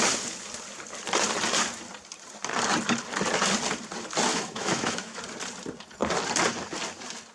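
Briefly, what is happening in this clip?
Dry leaves and twiggy garden prunings crunching and rustling in repeated bursts as they are tipped into a wooden compost box with hand leaf-grab scoops and packed in.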